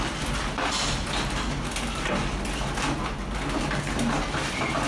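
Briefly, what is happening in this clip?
Rats scrabbling over a wire-mesh lid and glass tank: claws scratching and scattered small knocks, with a few louder bursts of scrambling.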